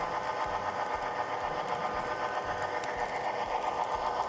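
HO-scale model diesel locomotive's electric motor and gears running with a steady whir, heard close up from a car riding right behind it. The sound cuts off suddenly near the end.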